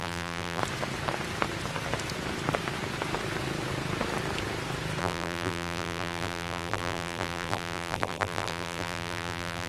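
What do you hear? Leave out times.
Steady rain: a constant hiss with many separate drops ticking sharply close by.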